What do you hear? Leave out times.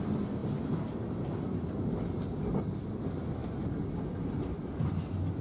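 Freight cars (open-top hoppers and covered hoppers) rolling steadily past close by: a continuous rumble of steel wheels on rail, with scattered clicks as the wheels cross the rail joints.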